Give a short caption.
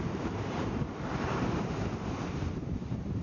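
Ocean surf breaking on a beach, with wind buffeting the microphone.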